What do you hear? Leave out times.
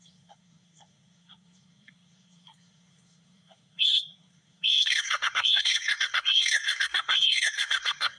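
Francolin calling loudly.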